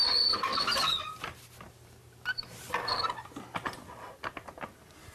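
A floor jack is rolled across concrete and slid into place under a car's front, its wheels and handle squeaking and rattling in two short spells, about a second long at the start and again around two and a half seconds in, followed by light clicks and knocks as it is positioned.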